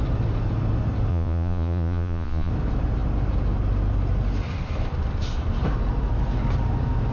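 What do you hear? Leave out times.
Cab interior of a fully loaded Shacman X3000 heavy truck on the move: a steady low engine drone under road and wind noise, the engine's pitch changing a few times.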